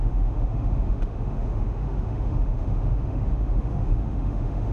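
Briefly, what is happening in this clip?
Rumbling wind and road noise from a vehicle driving through a snowstorm, with scattered sharp clicks.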